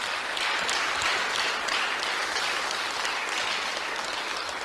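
Audience applauding faintly, the clapping dying away near the end.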